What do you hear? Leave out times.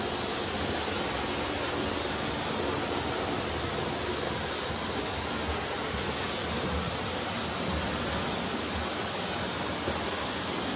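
Tile-and-grout cleaning equipment running: a steady rushing hiss of spraying water, without a break.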